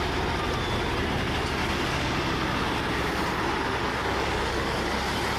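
Scania semi-truck hauling a shipping container driving past: steady diesel engine and tyre noise on the road.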